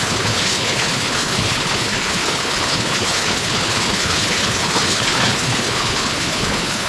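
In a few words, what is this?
stream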